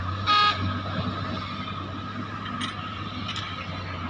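Diesel engines of dump trucks and excavators running steadily, cut by one short, loud horn toot about half a second in.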